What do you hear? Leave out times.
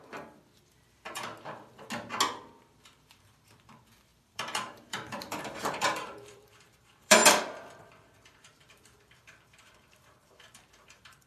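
Irregular clanks, knocks and rattles of wheel hardware and hand tools being handled while a wheel is taken off.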